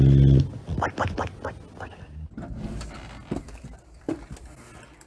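A dog's low, drawn-out groan held on one pitch, followed by a few short scuffling and rustling sounds that fade out.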